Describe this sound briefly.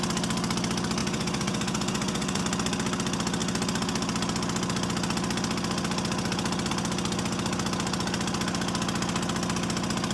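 Engine of a wooden outrigger boat running steadily at a constant speed while under way.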